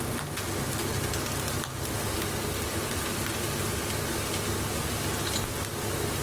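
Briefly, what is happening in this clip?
Food sizzling in a hot frying pan while it is stirred, with a few sharp clicks of a utensil against the pan.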